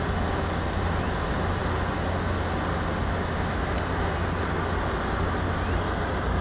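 Steady background noise with a low rumble throughout and no distinct events.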